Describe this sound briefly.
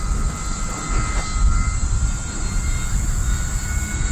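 Gusting wind buffeting the microphone, with the faint steady whine of an E-Flite P-39 electric RC warbird's motor and propeller flying at a distance, its pitch drifting slightly.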